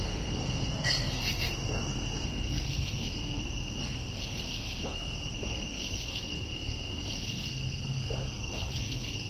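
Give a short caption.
Crickets trilling steadily in a high pitch.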